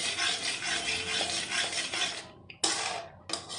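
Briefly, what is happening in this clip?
A metal spatula stirring and scraping a thick, grainy milk mixture around a metal kadai in repeated uneven strokes. The kalakand mixture has cooked down enough to pull away from the sides of the pan, the sign that it is ready to be poured out to set.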